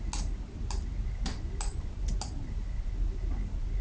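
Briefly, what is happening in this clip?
Sparse, faint clicks at a computer, about eight of them at irregular intervals, over a low steady room hum.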